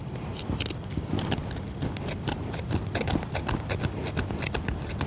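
Mora bushcraft knife blade scraping and shaving slivers off a resinous fatwood stick: a quick, irregular run of short, faint scrapes and crackles.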